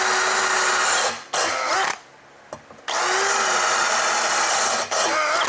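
Bosch 18 V cordless drill in plain drilling mode (no impact) driving an 8 mm Bosch Expert Hard Ceramic bit into a ceramic tile: a steady motor whine over grinding noise. It runs for about two seconds, stops, gives a short burst, pauses, then runs for about two seconds again and ends with another short burst.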